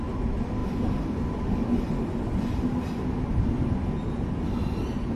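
Passenger train coach rolling slowly out of a station, heard from its open doorway: a steady rumble of wheels and running gear on the rails.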